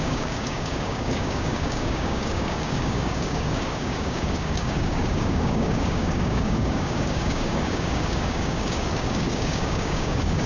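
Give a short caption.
Steady rain falling.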